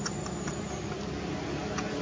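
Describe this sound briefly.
Steady low hum of a motor running in the background, with a few faint ticks.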